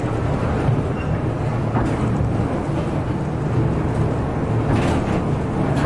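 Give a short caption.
Babbacombe Cliff Railway funicular car running down its track, a steady low rumble heard from inside the car, with a few faint knocks.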